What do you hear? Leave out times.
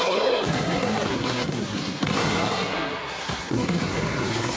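Aggressive inline skate wheels rolling hard across a wooden mini ramp.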